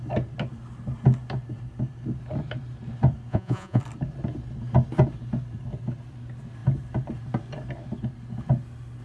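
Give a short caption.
Hand-cranked Brother Standard drum carder with fine carding cloth turning while it cards targhee wool and Angelina sparkle: a steady low hum of the turning drums with many irregular light clicks and crackles as the fiber catches on the wire teeth.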